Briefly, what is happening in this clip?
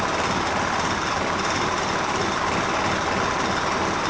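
Scania L113CRL bus's 11-litre straight-six diesel engine idling roughly, heard from inside the passenger saloon. The sound is loud and steady throughout.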